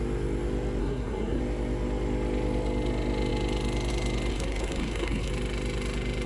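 Vacuum pump of a Harvest Right freeze dryer running steadily during a drying cycle: an even mechanical hum with a fast, regular pulse.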